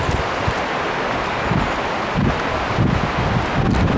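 Steady wind noise on the microphone, with a few short, dull low thumps in the second half.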